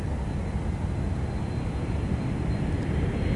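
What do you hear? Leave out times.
Jet engines of a four-engine KC-135 Stratotanker moving along the runway toward the listener: a steady low rumble that slowly grows louder.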